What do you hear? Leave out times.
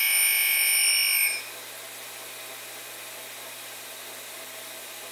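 A grinding wheel finishing a single-flute countersink turned by hand in a sharpening fixture.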